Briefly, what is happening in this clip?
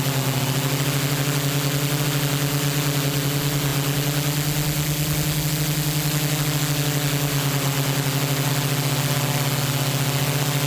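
Quadcopter's four Gartt 3508 brushless motors and propellers droning steadily in flight, heard close from the camera on board, with a fine beating in the tone.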